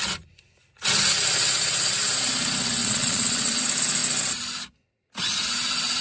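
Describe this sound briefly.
Ryobi cordless drill/driver running at a car speaker's mounting screws. It runs in long stretches.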